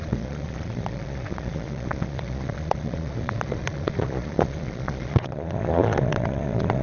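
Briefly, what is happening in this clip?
Steady rain falling, with close drops ticking sharply over the hiss, over a low steady hum.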